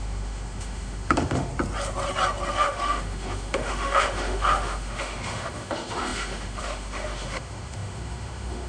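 A wooden spoon stirring and scraping tomato paste frying in a pan, with a sizzle. The stirring starts about a second in and stops near the end, over a low steady rumble.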